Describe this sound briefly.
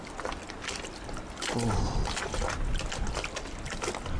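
Water lapping and trickling against a sailboat's hull, with many scattered small clicks and knocks.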